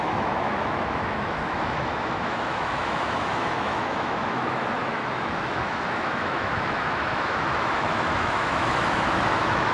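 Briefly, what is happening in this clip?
Twin jet engines of a Boeing 787-9 Dreamliner at taxi power as the airliner rolls past, a steady rushing whine.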